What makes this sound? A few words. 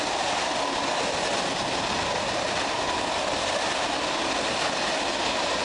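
freight train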